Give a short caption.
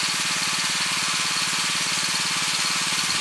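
Weima WM 900 walk-behind tiller with its 7 hp engine running steadily under load while its rotary tines churn the soil.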